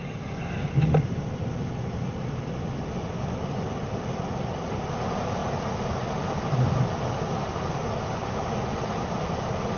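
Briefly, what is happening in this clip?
Cabin noise of a BMW X6 creeping over a muddy off-road track: a steady rumble and hiss with a couple of thumps.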